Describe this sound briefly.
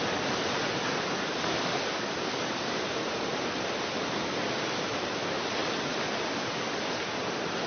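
Floodwater pouring steadily through a river weir's wide-open sluice gates.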